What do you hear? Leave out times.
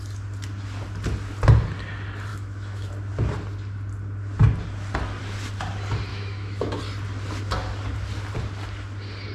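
Boning knife cutting and scraping through pork shoulder on a cutting board, with the meat rubbing and about half a dozen sharp knocks of the knife or meat on the board, over a steady low hum.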